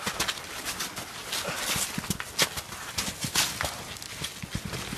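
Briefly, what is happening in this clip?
A standing dead aspen being rocked back and forth by hand.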